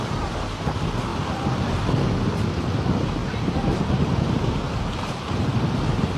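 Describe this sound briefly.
Wind rumbling on the microphone over the steady wash of calm sea water at the shoreline.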